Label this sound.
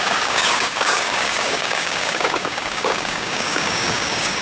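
rain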